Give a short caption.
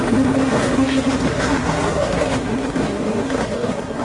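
Steady machine hum of a few even tones, with faint footsteps on a hard floor.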